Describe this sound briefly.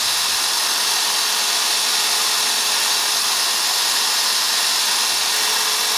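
Electric drill motor spinning up and running steadily, driving a centre drill into a phosphor bronze bush at an angle.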